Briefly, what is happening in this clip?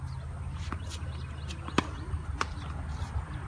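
Tennis ball being struck by rackets and bouncing on a hard court during a rally.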